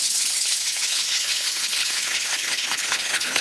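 Student-built compressed-air piston motor running: a steady hiss of escaping air with a rapid clatter of exhaust puffs, the clicks becoming more distinct in the second half.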